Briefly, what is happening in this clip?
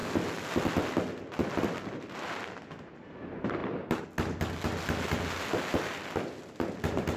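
Wolff Jackhammer firework going off in a rapid, unbroken run of cracks and pops, like crackling stars.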